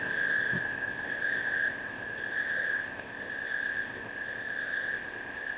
Soundscapes > Nature
NightAmbiance RockyMountains
Field recording of a backyard on a summer night in the Rocky Mountains with sounds of insects and intermittent wind.
leaves, nature, wind, night, field-recording, summer, insects